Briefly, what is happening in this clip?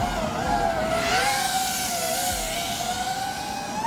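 A 5-inch FPV quadcopter's four T-Motor Velox V3 2306 2550KV brushless motors and props whining in flight, the pitch wavering with the throttle.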